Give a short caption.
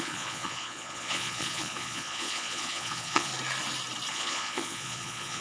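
Wooden spatula stirring beef in a thick sauce in a pot, scraping and knocking sharply against the pot now and then, over a steady sizzle of the meat frying.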